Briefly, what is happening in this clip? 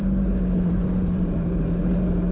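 Vehicle engine running at a steady cruise while driving a sandy dirt track: a constant drone whose pitch dips slightly a couple of times, over a steady low rumble.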